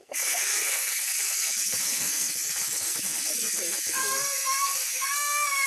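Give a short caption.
Ninja Foodi pressure cooker venting steam through its pressure-release valve.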